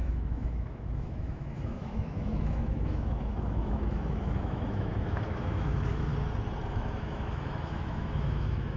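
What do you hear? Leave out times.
City street ambience: a steady rumble of road traffic.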